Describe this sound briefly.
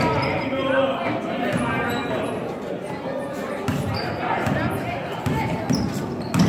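A basketball dribbled and bouncing on a hardwood gym floor during play, amid voices of players and spectators in the echoing gymnasium.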